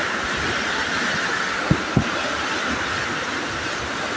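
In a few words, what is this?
river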